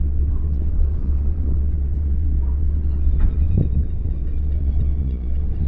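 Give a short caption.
An engine running steadily at idle: a low, even hum over a deep rumble.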